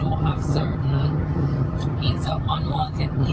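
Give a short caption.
A woman talking inside a moving Suzuki car, over a steady low drone of road and engine noise in the cabin.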